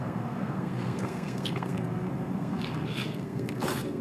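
A person biting into a taco and chewing it, with a few short, wet, crunchy chewing sounds.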